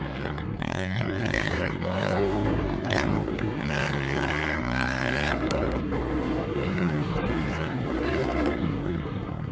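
Pit bike's single-cylinder four-stroke engine at race pace, heard from the rider's helmet: revs rising and falling with the throttle and gear changes. Short gusts of wind noise hit the microphone.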